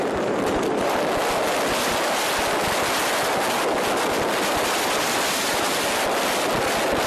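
Heavy wind noise on the microphone of a camera riding on a moving motorcycle at highway speed, with the motorcycle's engine and road noise underneath, steady throughout.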